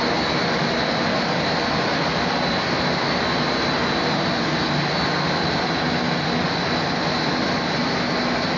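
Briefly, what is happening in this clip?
Blown film extrusion line with an online rotogravure printing unit running steadily: an even mechanical drone of motors, blower and rollers.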